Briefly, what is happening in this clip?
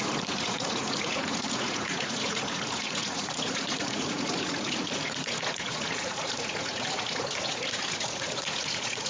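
Garden fountain splashing steadily: water spills from the Bird Girl statue's two bowls and spouts from two fish-shaped spitters into a shallow stone pool, with a constant patter of falling drops.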